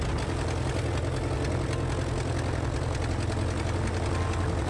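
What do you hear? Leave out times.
The Lancair 360's four-cylinder Lycoming piston engine running steadily with its propeller turning, on the first run of the new build.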